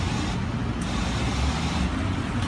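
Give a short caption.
Steady city street noise: a low traffic rumble under an even hiss.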